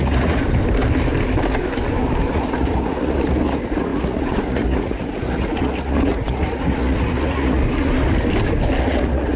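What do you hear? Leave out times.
Mountain bike rolling over a rough, rocky trail: a steady rush of tyre noise with frequent rattles and knocks from the bike, and wind buffeting the microphone.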